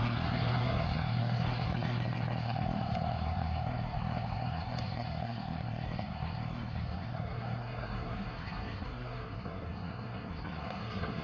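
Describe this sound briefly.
Dodge Ram 3500's 5.9-litre inline-six turbo diesel engine running steadily.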